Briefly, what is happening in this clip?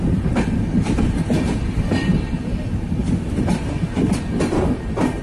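Passenger train running on the rails, heard from an open coach doorway: a steady rumble with wheels clacking irregularly over the track joints.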